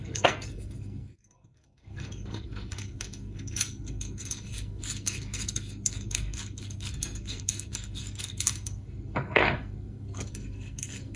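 Small metal clicks and clinks as hands handle a freshly soldered SO-239 coax connector and its wire on a wooden tabletop, over a low steady hum.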